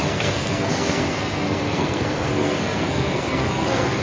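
Steady mechanical rumble and hum of a running mall escalator, with no voices over it.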